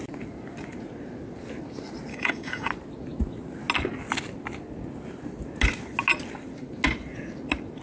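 A long-handled pick striking stony soil: a series of sharp, irregular crunching blows, about eight, the loudest a little past the middle.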